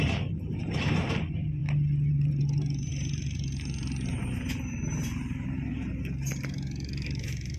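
Bus engine and running noise inside the passenger cabin, a low steady hum that steps up in pitch about one and a half seconds in and settles lower again later, with a few small clicks and rattles.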